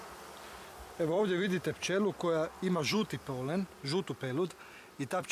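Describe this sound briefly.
A steady hum of honeybees around the hives.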